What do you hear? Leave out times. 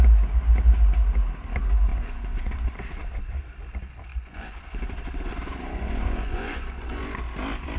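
Dirt bike engine revving and easing off over heavy wind rumble on the microphone, with a few sharp knocks.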